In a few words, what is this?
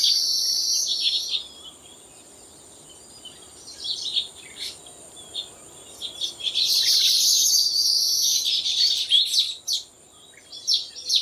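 weaver bird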